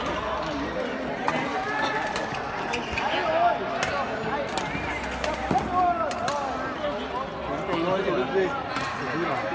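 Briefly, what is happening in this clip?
Echoing murmur of voices in a sports hall, with a few sharp clicks of a badminton racket tapping the shuttlecock.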